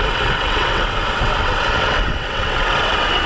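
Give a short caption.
Large model helicopter flying overhead, its rotor and motor making a steady high whine over a continuous low rumble.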